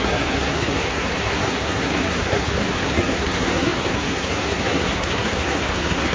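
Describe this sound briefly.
Steady hiss of water across a flooded rice paddy.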